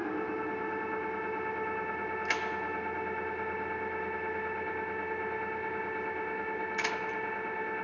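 TOS SN71C engine lathe starting up under its 11 hp motor: the drive rises to speed in about half a second, then runs with a steady whine of several tones. Two sharp clicks come about two and a half and six and a half seconds in.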